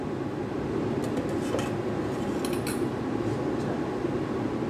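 Steel spoons clinking lightly against steel pans and bowls, a few short clinks in the middle, over a steady background noise.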